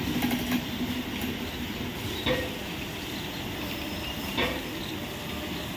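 Indian Railways passenger coaches rolling slowly past, a steady low rumble with two sharp knocks about two seconds apart.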